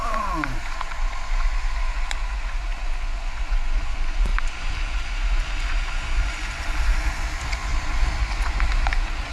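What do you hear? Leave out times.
Scooter riding noise in the rain: a steady low rumble of engine and wind on the microphone, with scattered sharp ticks.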